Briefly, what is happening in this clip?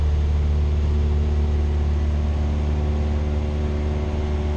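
The four-cylinder Lycoming engine of a Cessna 172R, heard from inside the cockpit.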